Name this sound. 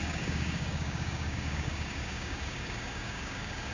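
truck engine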